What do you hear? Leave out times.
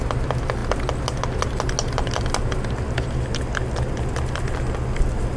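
A utensil clicking irregularly against a bowl as a mayonnaise-based garlic mustard aioli is stirred together, over a steady low hum.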